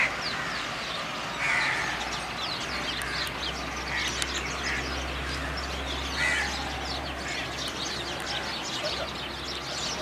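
Birds calling: a steady stream of quick chirps, with several louder calls standing out, the loudest right at the start.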